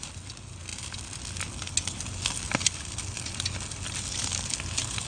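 Wood fire crackling under a wire grill grate, with irregular small pops and snaps, one a little sharper near the middle.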